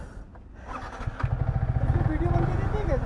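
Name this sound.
motorcycle engine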